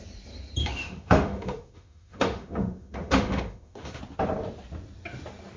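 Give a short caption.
Footsteps on wooden stairs and along a hallway.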